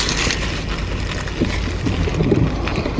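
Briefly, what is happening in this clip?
Paper food wrappers crinkling and people chewing.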